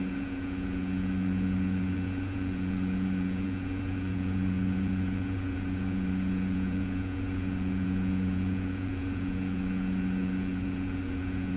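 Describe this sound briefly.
Cockpit noise of a Piper PA-31T Cheyenne II's twin Pratt & Whitney PT6A turboprops in flight.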